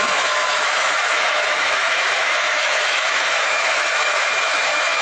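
CNC router spindle running at high speed while its small bit carves wood: a steady, even whirring hiss, with a faint high whine coming in about halfway.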